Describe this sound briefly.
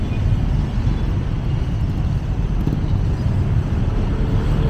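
Busy street traffic: motor vehicles' engines running close by over a steady street din.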